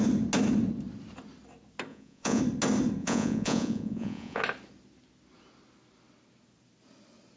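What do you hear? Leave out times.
Hammer blows on a Dana 44 front axle's stub axle, struck to drive it loose. A few light taps come first.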